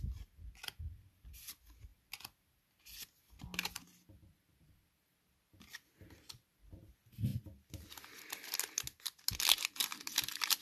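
Trading cards handled in the hand: a few light flicks and taps with quiet gaps. Then from about seven and a half seconds in comes a dense crinkling and tearing as a foil Pokémon booster pack is worked open.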